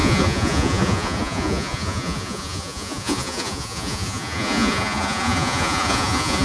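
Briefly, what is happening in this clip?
Motorcycle engine running during a ride.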